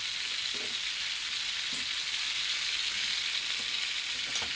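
Thick ribeye steak searing over high heat in a pan of clarified butter and garlic: a steady, even sizzle, with a couple of faint clicks.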